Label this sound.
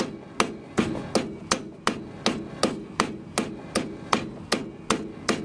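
mallet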